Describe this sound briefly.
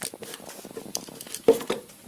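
Handling noise from a plastic heat gun: irregular clicks and knocks of its housing and nozzle being handled, with cloth rubbing and rustling over the body as it is wiped.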